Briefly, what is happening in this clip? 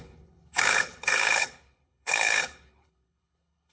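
A cordless power driver runs in about half a dozen short bursts.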